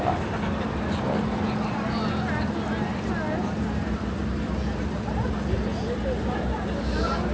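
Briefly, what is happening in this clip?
Busy street ambience: road traffic running past with passers-by talking.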